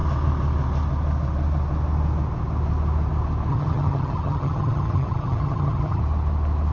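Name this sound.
tractor engine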